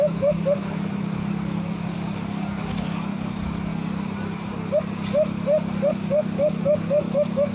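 White-eared brown dove (alimokon) calling: three short hooting notes, then after a pause a quickening run of about a dozen, each note rising slightly. A steady high buzz runs in the background.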